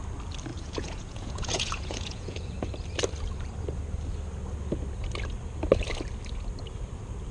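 Low steady rumble, with scattered light clicks and rustles of a freshly caught crappie being handled and unhooked over a cooler of water, the sharpest click about six seconds in.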